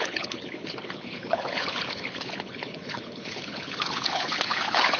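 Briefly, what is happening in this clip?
Shallow muddy water sloshing and splashing as hands and feet stir through it, feeling in the mud for fish.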